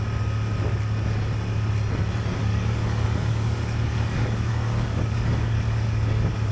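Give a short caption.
Honda Transalp's 755 cc parallel-twin engine running steadily under way.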